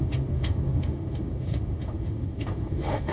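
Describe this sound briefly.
A small hand tool scraping and rubbing along a cracked plaster wall, in scattered scratchy strokes and clicks.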